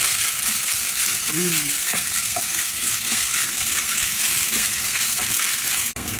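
Kimchi fried rice with pork mince and egg sizzling in a frying pan, a wooden spatula stirring and turning it with a few faint scrapes. The sizzle is a steady hiss that drops out briefly near the end.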